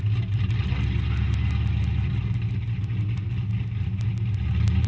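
Chevrolet Camaro V8 running at low revs as the car rolls slowly past, a steady deep rumble.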